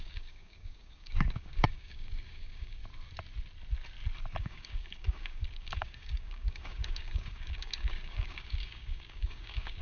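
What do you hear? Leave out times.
Scott Genius mountain bike rolling fast over dirt singletrack: a steady tyre rumble full of rattles and knocks from the bike over roots and bumps.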